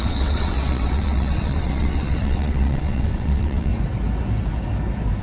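Steady low rumble of a car driving at speed, road and engine noise heard from inside the car.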